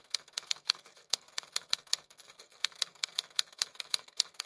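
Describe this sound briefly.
Typewriter keystrokes.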